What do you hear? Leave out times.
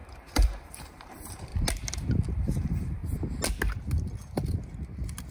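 Firewood being split or chopped with an axe.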